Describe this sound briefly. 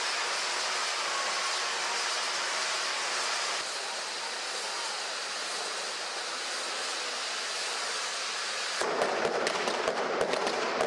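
Firecrackers at a festival.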